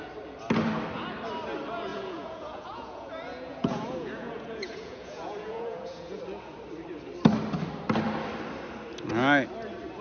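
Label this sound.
cornhole bags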